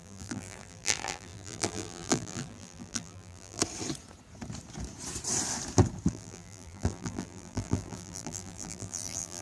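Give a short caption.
Large cardboard box being handled and opened: irregular knocks, taps and short scrapes of cardboard against cardboard as the lid and outer sleeve are worked loose.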